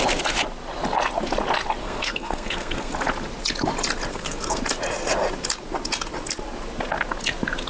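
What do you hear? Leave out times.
Close-miked eating of rice and curry by hand: wet squishing as fingers mix rice with curry, and mouthfuls chewed with lip smacks and many sharp little clicks and crunches.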